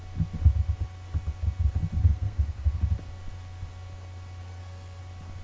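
Computer keyboard being typed on in a quick, irregular run of dull, low knocks for a couple of seconds, over a steady low hum.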